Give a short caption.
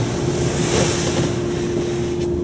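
High-pressure water spray from a Ryko Ultrasonic touch-free in-bay car wash hissing against the car's windows, heard from inside the cabin, with a steady hum beneath.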